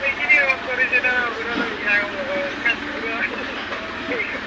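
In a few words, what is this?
phone voice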